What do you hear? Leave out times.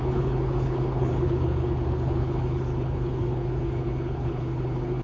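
A 1990s Geo Tracker's four-cylinder engine running steadily at low revs as the small 4x4 creeps forward over dirt and stands idling.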